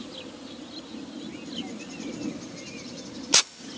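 Reximex Throne Gen2 PCP air rifle firing a single 33-grain slug, one sharp crack about three seconds in. Faint bird chirps before and after it.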